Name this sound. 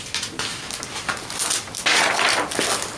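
paper rustling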